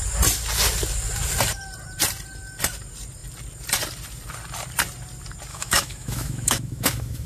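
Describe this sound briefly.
Repeated chopping strokes.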